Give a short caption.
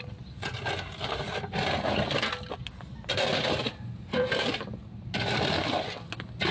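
Metal shovel scraping and scooping broken concrete rubble out of a tomb niche.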